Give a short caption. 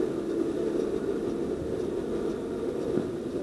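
Steady low rumble with no clear pitch.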